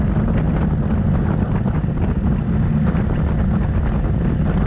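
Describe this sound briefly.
A 2018 Yamaha Grizzly 700 ATV's single-cylinder engine runs steadily while it rides a dirt trail, under a heavy, even rumble of wind and trail noise on the action camera's microphone.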